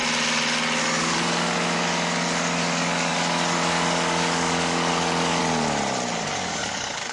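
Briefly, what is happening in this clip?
Westerbeke 4-107 four-cylinder 50 hp marine diesel running steadily at raised revs with its raw-water cooling flowing.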